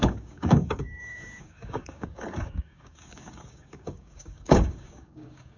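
Doors of a Toyota Tundra pickup being handled, a series of knocks and thunks with the loudest slam near the end. A short steady beep sounds about half a second in.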